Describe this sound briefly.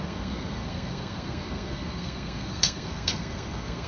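Steady low running noise of an E2 series Shinkansen train, heard from inside the passenger car as it rolls along the track.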